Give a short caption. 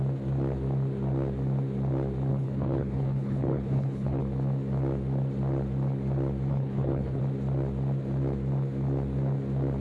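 Twin de Havilland Gipsy Major engines and propellers of a DH84 Dragon biplane running steadily in cruise, heard from inside the cabin.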